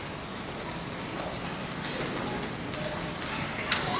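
Hushed auditorium between songs: faint murmuring voices and scattered small clicks and knocks, with one sharp click just before the end.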